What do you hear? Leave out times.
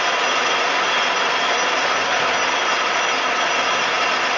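Davenport Model B five-spindle automatic screw machine running: a steady mechanical din of gears, cams and spindles with several constant tones over it.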